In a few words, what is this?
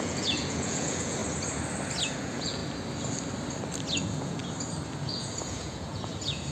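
bird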